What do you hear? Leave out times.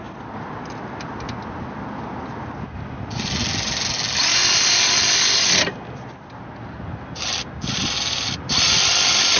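Cordless power tool running in the bolts of a car's front brake caliper bracket, in several bursts.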